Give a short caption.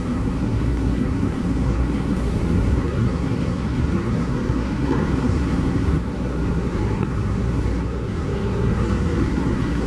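Airbus A321neo's jet engines running at low taxi power: a steady rumble and hiss with a faint steady whine above it.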